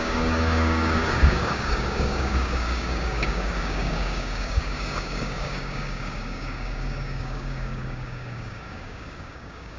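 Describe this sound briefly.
A boat's motor running under way, with water rushing and splashing along the hull and wind on the microphone.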